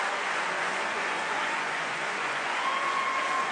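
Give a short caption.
Large audience applauding steadily, with a few faint held calls over the clapping.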